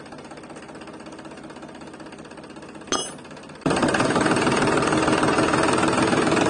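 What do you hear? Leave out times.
Mini toy tractor running with a rapid rattling, engine-like buzz.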